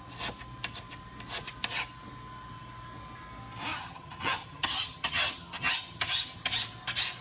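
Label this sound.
file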